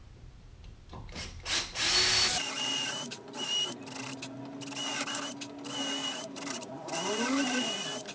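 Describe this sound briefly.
Cordless drill boring a hole in an aluminium part held in a vise with a 5/32 in (3.97 mm) bit, sizing the hole for tapping a thread. The drill runs in short repeated bursts.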